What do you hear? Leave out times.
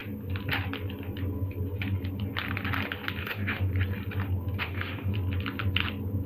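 Foil wrapper of a Pokémon card booster pack being torn open and crinkled, with the cards inside handled: a run of quick, irregular crackles and clicks over a low steady hum.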